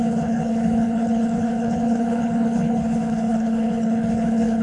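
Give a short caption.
FPV drone's electric motors and propellers buzzing.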